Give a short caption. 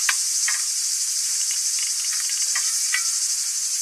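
Steady high-pitched chirring of insects, with scattered sharp clicks and crackles.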